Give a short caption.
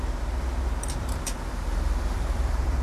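Steady low rumble of a sailing catamaran under way on the open sea.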